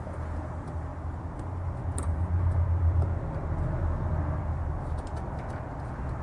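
A low background rumble that swells in the middle and eases off, under light clicks of a plastic mounting clip being worked onto a car's rear bumper bracket by hand. One sharp click comes near the end.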